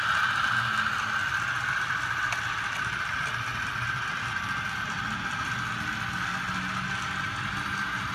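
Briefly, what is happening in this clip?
Small 12-volt brushed DC electric motor running steadily with a whine and a low hum, spinning a shaft that drives a mechanical revolution counter and a disc.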